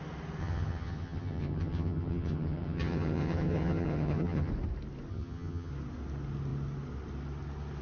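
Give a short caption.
A farm machine's engine running steadily while scraping manure along concrete barn alleys.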